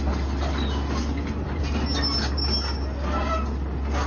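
Caterpillar 320BL crawler excavator running, its six-cylinder diesel engine droning steadily as the boom and bucket move, with short metallic squeals about two and three seconds in.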